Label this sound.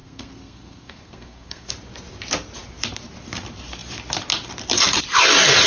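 masking tape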